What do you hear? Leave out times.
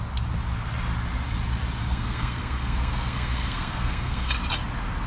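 Steady rumble of nearby road traffic, with a few sharp clicks as the camping stove is handled and the kettle put on.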